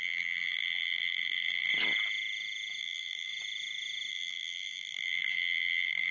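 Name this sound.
frogs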